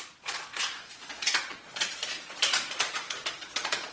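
Paper crinkling and rustling in a quick, irregular run of sharp crackles as a tight feedback card is worked open.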